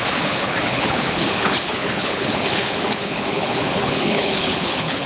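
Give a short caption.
Semi-automatic toilet-roll packing and sealing machine running with a steady mechanical noise.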